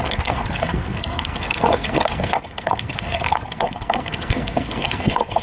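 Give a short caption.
A dog eating food from a white plastic bowl: steady crunching and chewing.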